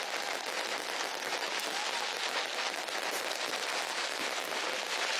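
Many fireworks going off at once: dense, steady crackling with countless overlapping pops and no single big bang standing out.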